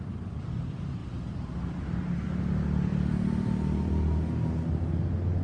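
Low engine rumble that grows louder around the middle and eases off near the end.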